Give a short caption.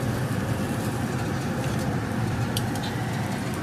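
Hot frying oil in a pan settling just after the burner is turned off, giving a few sharp pops and clicks over a steady low hum.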